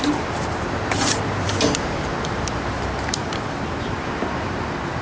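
Clicks and knocks of a Ryobi cordless drill being handled and set against plywood, with a short louder scraping burst just after a second in and another near two seconds, over a steady background hum.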